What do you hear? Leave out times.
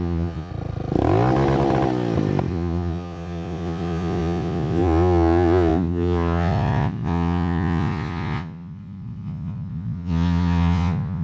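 A 200cc pitbike engine, freshly fitted with a new cylinder, revving up and down again and again as the bike rides off across grass.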